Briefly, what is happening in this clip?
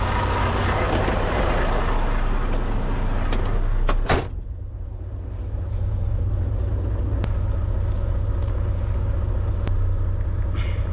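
Clanks and knocks from handling a semi-trailer's swing doors and latch gear, over a steady diesel idle of a Volvo semi truck.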